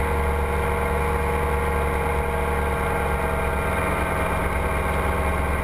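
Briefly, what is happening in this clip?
Ultralight trike's engine and pusher propeller running steadily in cruise flight, one even drone, with the rush of air over the wing-mounted camera.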